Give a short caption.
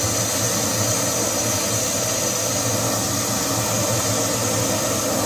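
Handheld propane torch on a one-pound cylinder: gas hissing.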